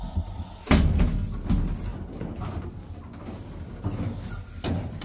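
Camera handling noise inside an elevator car: a loud knock about a second in, then bumping and rubbing, with faint high squeaks near the end.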